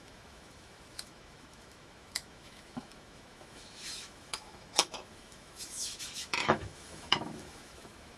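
Plastic parts of a small diaphragm air-assist pump clicking and clattering as the pump is taken apart by hand: scattered light clicks and taps, then a denser burst of handling noise about five and a half to seven seconds in.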